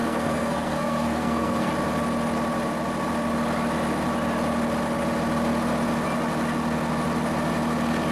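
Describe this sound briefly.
Diesel engine of a vintage railcar running steadily while the train travels along the line, heard inside the driver's cab: a loud, even drone with several held tones over rumbling running noise.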